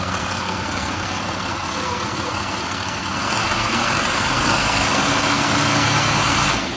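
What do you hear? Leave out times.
2008 International IC CE school bus diesel engine idling.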